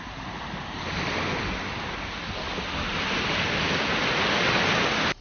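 Surf breaking and washing onto a sandy beach. The rush of the waves swells about half a second in and builds to its loudest near the end, then cuts off abruptly.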